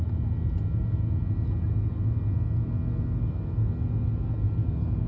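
Aircraft cabin noise in flight: a steady low rumble from the engines and airflow, with a few steady whining tones above it.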